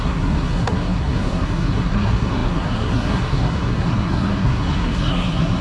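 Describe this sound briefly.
Steady, dense background din of a busy street food market with a strong low rumble.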